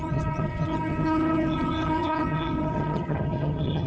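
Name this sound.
train horn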